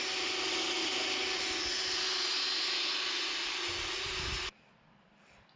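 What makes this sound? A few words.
cordless drill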